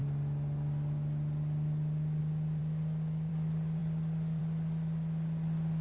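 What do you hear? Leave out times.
1998 Toyota Supra's turbocharged 2JZ-GTE straight-six droning steadily at cruise, heard from inside the cabin.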